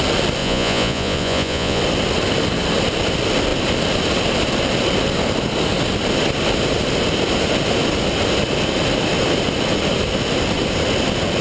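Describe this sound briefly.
Cessna 172's piston engine and propeller running, heard from a wing-mounted camera as a loud, steady, dense rumble mixed with wind rush on the microphone.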